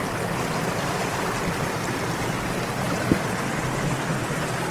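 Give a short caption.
Creek water rushing steadily over rocks in a shallow riffle, a continuous even wash.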